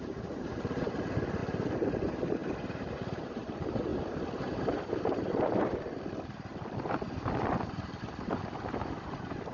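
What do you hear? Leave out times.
Motorcycle engine running steadily at riding speed, mixed with wind rushing on the microphone.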